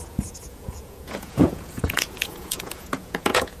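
Dry-erase marker writing on a whiteboard: a series of short, sharp strokes beginning about a second in.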